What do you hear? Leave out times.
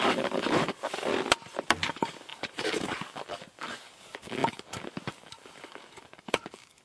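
Hatchet splitting kindling on a wooden chopping block: repeated sharp chops of the blade into wood at an irregular pace.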